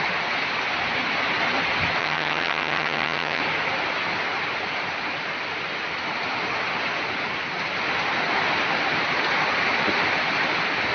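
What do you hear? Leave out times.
Heavy wind-driven typhoon rain pouring down on foliage and floodwater.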